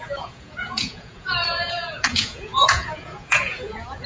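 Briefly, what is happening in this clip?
Basketball gym sounds during a break in play.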